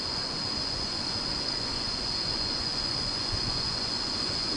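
Cicadas droning in a steady, high-pitched chorus.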